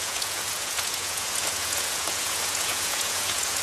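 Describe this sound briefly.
Steady rain falling, with faint scattered ticks of individual drops.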